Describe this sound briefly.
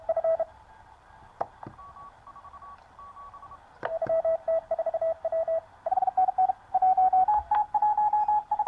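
Morse code (CW) signals from an HF QRP SDR transceiver's loudspeaker on the 20-metre band: several stations keyed at different pitches over a steady band hiss.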